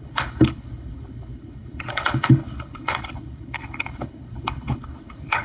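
Scattered sharp plastic clicks and light knocks as a small plastic portable radio, the Sentry PR799, is handled and turned over in the hands. The clicks come singly and in short clusters, with the loudest pair near the end.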